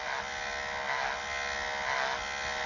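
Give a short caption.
Electric hair clippers buzzing steadily as they skim over a tanned deer hide, trimming the guard hair tips.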